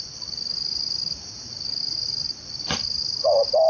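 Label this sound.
dove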